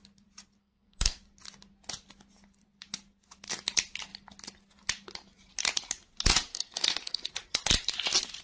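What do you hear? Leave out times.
A plastic candy wrapper being torn and crinkled by hand, coming in crackly bursts with clicks between them.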